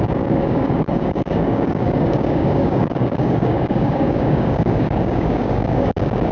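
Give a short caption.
Singapore Circle Line MRT train running through a tunnel, heard from inside the car by the doors: a steady, loud rumble of wheels on rail with a faint motor hum.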